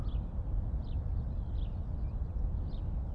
Tempelhofer Feld, Berlin - spring morning ambience
spring morning ambience on Tempelhofer Feld, old airport area. Many Eurasian skylarks (Alauda arvensis) in the air, and distant rush hour noise from the Autobahn A100
(SD702, S502 ORTF)